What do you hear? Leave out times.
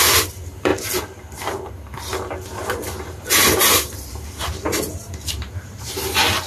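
Cut moringa drumstick pieces being pushed by hand across a plastic chopping board into a pot of water, heard as a series of soft, short rubbing swishes.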